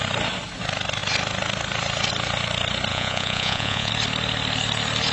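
Miniature model tractor running steadily as it pulls a tined cultivator through sand: a low engine-like hum with a fast flutter, starting abruptly and holding an even level.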